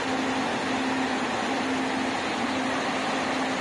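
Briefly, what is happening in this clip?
Corn grain dryer running: its large axial fans and gas burner give a steady, loud rush of air with a constant low hum.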